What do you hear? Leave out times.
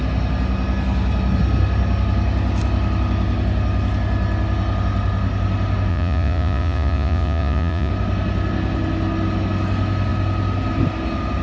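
Freightliner diesel freight locomotive pulling away under power.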